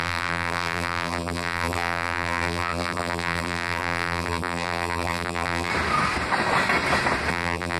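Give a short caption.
Freight train of tank cars rolling steadily past: continuous steel-wheel-on-rail noise, with a few sharp clanks.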